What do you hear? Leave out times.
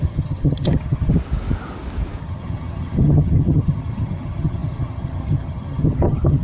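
Wind buffeting the microphone in uneven gusts, with a few light knocks as the wooden hive frames and hive tool are handled.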